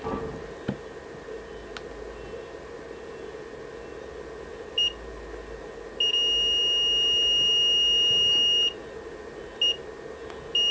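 Multimeter continuity tester beeping as its probes touch points on a circuit board: one high steady tone, first a short beep, then a long beep of almost three seconds, a short beep, and two more near the end. Each beep marks a point with continuity to ground.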